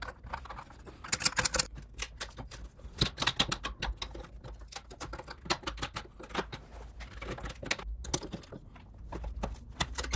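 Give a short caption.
A small chisel blade scraping and picking crumbly rotten wood and debris out of a crack in an old zelkova slab.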